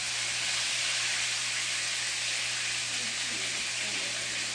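Chicken pieces frying in a little hot oil in a pot: a steady sizzle.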